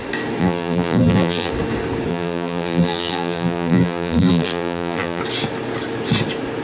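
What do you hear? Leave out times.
A cured resin print being pried and scraped off a metal 3D-printer build plate: a handful of sharp clicks and scrapes as the print and its supports come free.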